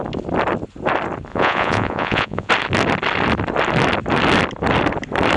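Wind buffeting the microphone of a Drift Stealth 2 helmet camera on a moving rider, a loud rumbling noise that surges and dips irregularly.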